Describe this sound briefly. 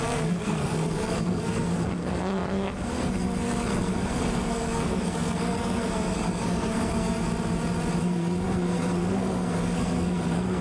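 Blade 350 QX3 quadcopter's electric motors and propellers whirring, heard from on board.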